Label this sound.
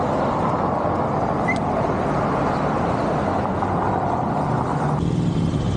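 motorcycle engine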